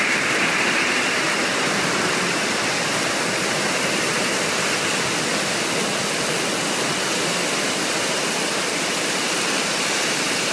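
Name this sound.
rainstorm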